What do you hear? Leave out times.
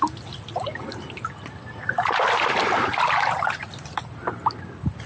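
Shallow canal water sloshing and splashing in irregular bursts as someone works by hand in the stirred-up water.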